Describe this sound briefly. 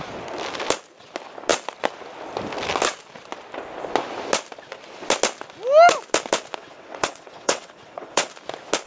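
Firecrackers going off one after another: about twenty sharp bangs at irregular intervals, some loud and close, others fainter.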